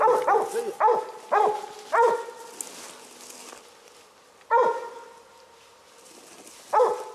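A cur dog barks at the foot of a tree in a quick run of five barks, then one more about five seconds in and two near the end. This is its tree bark, the signal that it has a squirrel treed.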